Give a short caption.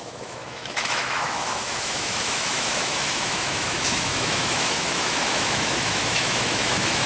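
Dodge Ram 2500 pickup with a Hemi V8 driving through a large muddy puddle.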